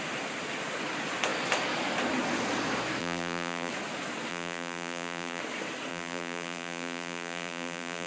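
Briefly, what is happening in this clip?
Steady rushing background noise.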